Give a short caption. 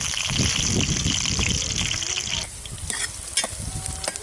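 Sliced onions and green chillies sizzling in hot oil in a metal pot.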